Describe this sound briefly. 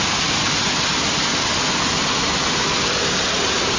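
Vibrating sieve machine grading chopped nuts, running steadily.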